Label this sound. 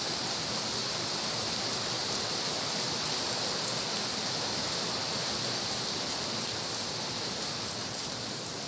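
rain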